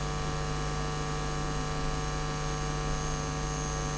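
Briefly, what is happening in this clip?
Steady electrical mains hum with many buzzing overtones and a faint hiss underneath, picked up by the recording microphone.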